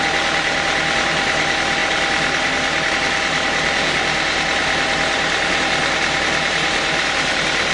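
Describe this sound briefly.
Band sawmill running unloaded, its blade and drive running steadily with a constant high whine over a machine hum.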